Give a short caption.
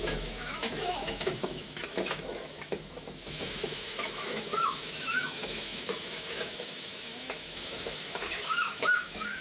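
Metal skimmer ladle clinking and scraping against a metal cooking pot and pan as boiled meat is scooped out, over a steady hiss from the pot on the gas stove.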